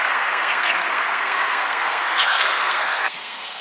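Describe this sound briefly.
Water running and splashing.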